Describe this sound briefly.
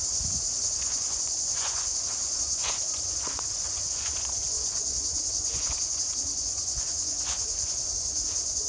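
A dense, steady, high-pitched chorus of many insects.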